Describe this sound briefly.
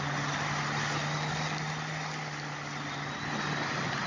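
Jet ski engine running steadily at speed, a constant low hum.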